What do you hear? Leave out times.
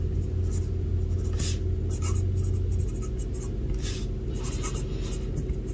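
Platinum 3776 Century fountain pen's 14-karat gold broad nib writing a sentence on Rhodia 80gsm dot-pad paper: faint, soft scratching of pen strokes.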